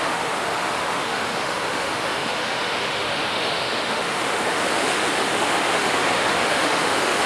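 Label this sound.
jet airliner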